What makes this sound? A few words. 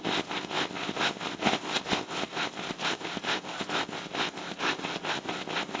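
bow saw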